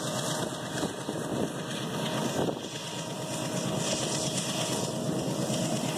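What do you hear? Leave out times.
Moving passenger train heard from an open coach window: a steady rush of wind and running noise.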